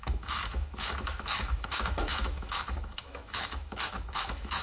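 Small ratchet clicking in quick repeated strokes, about three a second, as a T20 Torx bit backs out a self-tapping screw holding the cooling fan to the plastic radiator.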